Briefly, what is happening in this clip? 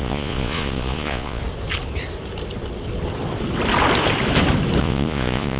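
Wind buffeting the microphone over steady water noise along a boat's hull.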